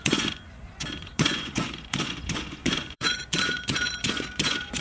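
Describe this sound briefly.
Stone pestle pounding red chilies and garlic in a stone mortar.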